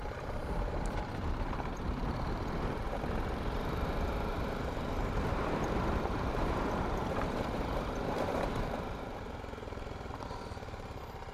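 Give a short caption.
BMW G310 GS single-cylinder engine running as the motorcycle rides slowly along a dirt road, mixed with wind and road rumble heard from the rider's seat.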